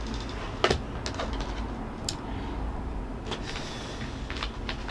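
Tarot cards being handled and set down: scattered light clicks and taps, with a brief rustle of cards a little before four seconds in.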